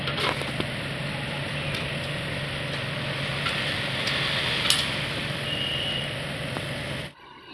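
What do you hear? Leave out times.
A steady mechanical hum and hiss in the background, with a few sharp metallic clicks and taps as an ignition key switch and gauges are fitted into a sheet-steel panel.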